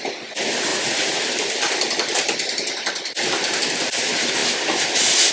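Paintbrush bristles scrubbing a white paint wash back and forth across a bare pine tabletop, a scratchy swishing that breaks off abruptly twice. Near the end a microfibre cloth rubs over the wood, louder and hissier, wiping off the excess wash.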